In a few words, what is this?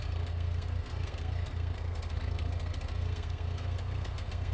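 tractor engine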